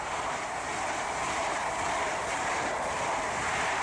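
Great Western Railway High Speed Train (Class 43 HST) passing through the station at speed, its Mark 3 coaches rushing by close to the platform. The wheels on the rail and the air give a steady, loud rushing noise.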